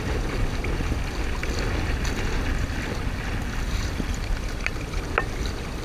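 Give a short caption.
Water washing along the hull of a sailing kayak with outrigger amas, sailing upwind through choppy water. Three sharp knocks cut through it.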